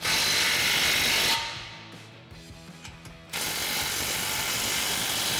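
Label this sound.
impact wrench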